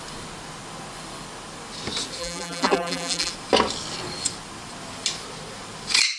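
Front-flipper folding knife on a caged-bearing pivot: a run of light metallic clicks as the blade is folded shut, then one loud, sharp snap about six seconds in as the blade is flipped open and locks.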